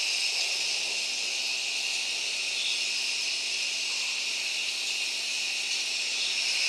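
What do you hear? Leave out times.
Electroactive polymer membranes in a sound installation playing a manipulated forest recording: a steady high hiss like an insect chorus, with a few faint clicks.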